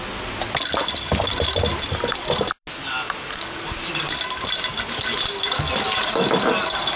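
A small ball with a bell inside jingling and clinking in irregular bursts as a kitten bats and chases it, with light knocks of the ball. A brief dropout about two and a half seconds in.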